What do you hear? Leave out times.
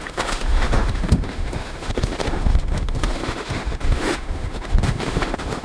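Footsteps crunching on packed snow with the rustle of winter clothing, a string of irregular crunches.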